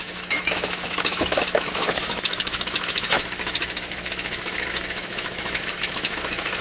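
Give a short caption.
Home-built three-tube putt-putt (pop-pop) steam engine running in water, giving its own distinct, fast and steady popping rattle.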